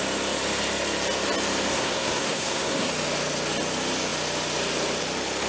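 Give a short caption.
Wood-Mizer LT15 portable band sawmill cutting through a hardwood log with a new 4-degree band blade: the engine runs steadily at high speed under the blade's hiss.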